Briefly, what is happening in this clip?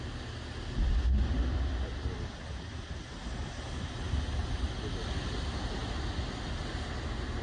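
Steady low rumble of large fuel-fed flames burning on an aircraft fire-training mock-up.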